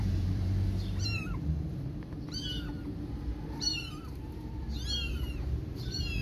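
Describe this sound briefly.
Kittens mewing.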